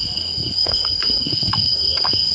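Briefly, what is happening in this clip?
Night insects singing in a steady, unbroken high trill made of two continuous tones. Faint low rumble and a few soft clicks sound under it.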